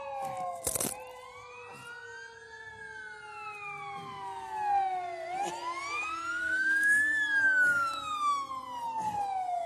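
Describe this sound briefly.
Emergency vehicle siren wailing.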